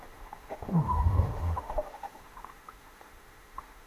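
Muffled underwater gurgling with a low, voice-like tone that drops in pitch, about a second in and lasting about a second, with faint clicks and bubbling around it.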